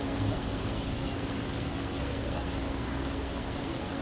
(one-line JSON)
{"title": "金樽遊憩區, Donghe Township - Passenger sitting area", "date": "2014-09-06 12:25:00", "description": "Cicadas sound, Sound of the waves, Traffic Sound, Parking, Passenger sitting area, Very hot weather\nZoom H2n MS+ XY", "latitude": "22.95", "longitude": "121.28", "altitude": "58", "timezone": "Asia/Taipei"}